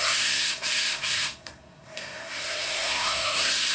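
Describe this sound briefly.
Hitachi 14.4 V cordless drill run on its variable-speed trigger for a function test. In two longer runs the motor whine rises as it speeds up, and in between and after them it is pulsed in several short on-off bursts.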